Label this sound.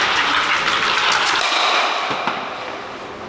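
ice stock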